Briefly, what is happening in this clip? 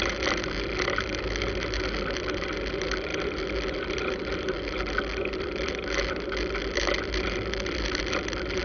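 Busy road traffic: motor scooter and car engines running steadily close by.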